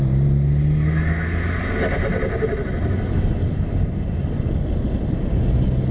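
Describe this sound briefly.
Ford Focus ST's turbocharged 2.0-litre EcoBoost four-cylinder accelerating in several runs, the engine note climbing each time, with the intake's induction noise. After the later pulls, as the throttle lifts, the turbo gives short flutter and whoosh bursts through the Injen intake.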